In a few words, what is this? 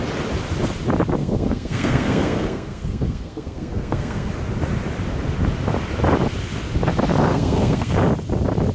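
ocean waves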